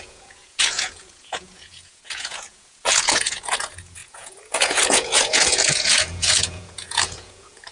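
Scissors snipping through plastic packaging film and tape, with the crinkle and tearing of the wrapper as it is pulled open. A few isolated snips at first, then busier from about three seconds in.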